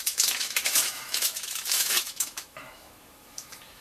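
Small clear plastic bag crinkling as it is pulled open by hand: a dense crackle that thins out to a few faint ticks over the last second.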